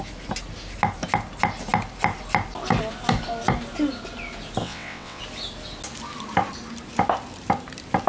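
A knife chopping through peeled bananas onto a wooden board in quick, even strokes, about three a second, slicing them into rounds for banana chips. The strokes pause for a few seconds, then start again near the end.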